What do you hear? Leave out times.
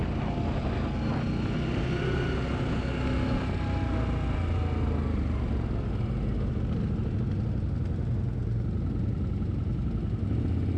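ATV (quad bike) engine running under way, its pitch rising and falling several times as the throttle opens and closes.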